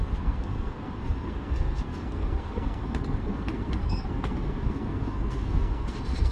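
Steady low rumble of shop background noise, with scattered clicks and rustles as packets are handled on the shelves and a few short high beeps near the end.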